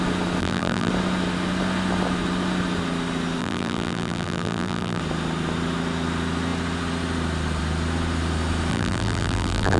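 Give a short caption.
Nissan GQ Patrol's turbocharged TD42 4.2-litre straight-six diesel running at low revs as the short-wheelbase 4x4 crawls over a rough dirt track, its note rising and falling gently.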